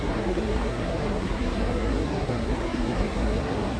Sounds of traffic on the Williamsburg Bridge.
Zoom h6